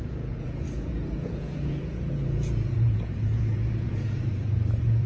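A low, steady rumbling hum like a motor running, growing louder over the second half. A few faint soft clicks come as iced tea is sipped through a straw.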